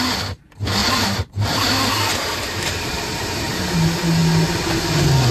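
Countertop blender running, grinding peeled garlic cloves into a purée, with two short breaks in the sound near the start.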